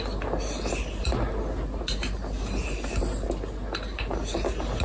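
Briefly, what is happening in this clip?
Fallkniven F1's VG10 blade drawn in short strokes along a hand-held 1000-grit sharpening stone, wetted with water and a little polishing paste, to polish the edge. It is faint, with soft scraping and scattered light clicks.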